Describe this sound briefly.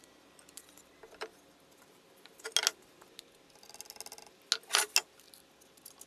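Scattered sharp clicks and knocks, some in quick pairs, as wooden joint parts and a metal bar clamp are handled during the glue-up of a mortise-and-tenon joint.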